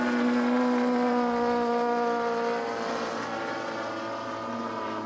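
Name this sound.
model airplane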